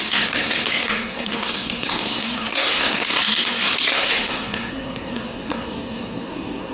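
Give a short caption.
Crinkling and crackling of a chocolate bar's wrapper being opened by hand.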